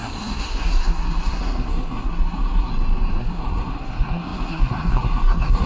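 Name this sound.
freight train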